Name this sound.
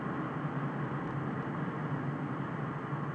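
car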